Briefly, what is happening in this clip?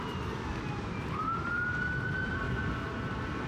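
Emergency vehicle siren wailing over street noise.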